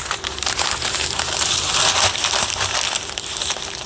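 Paper being crumpled by hand as kindling, a dense run of crackling and rustling that is loudest about two seconds in.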